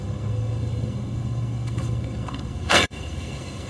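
A steady low hum, with one short, loud, sharp noise about three seconds in that breaks off suddenly.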